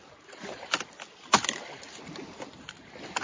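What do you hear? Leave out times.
Rotten punk wood of a dead conifer trunk cracking and snapping as it is pried apart by hand.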